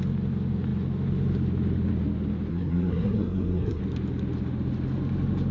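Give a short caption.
A car engine running steadily at low revs close by, an even low-pitched sound with little change in pitch.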